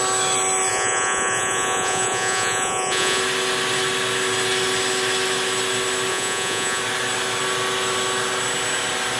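Router with a 1/2-inch bullnose bit running at a steady whine while it cuts the end of a wooden dowel into a cone-shaped pin.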